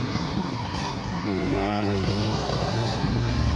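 Road traffic: a steady rush of passing cars, with a low engine hum that swells near the end.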